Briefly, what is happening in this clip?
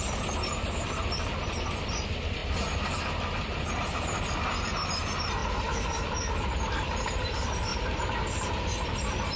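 Heavy earthmoving machinery working: a steady diesel engine drone.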